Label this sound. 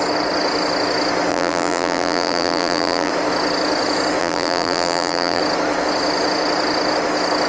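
audio feed noise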